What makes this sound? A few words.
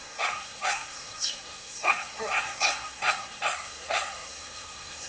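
dog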